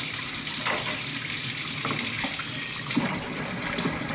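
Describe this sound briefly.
Kitchen tap running steadily into a stainless-steel sink as dishes are scrubbed and rinsed under the stream.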